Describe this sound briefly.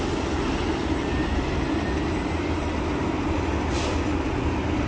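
City bus engines running at a stop amid street traffic: a steady low rumble.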